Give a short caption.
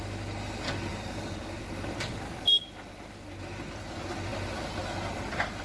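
JCB 3DX backhoe loader's diesel engine running steadily while its backhoe arm pushes down a brick wall.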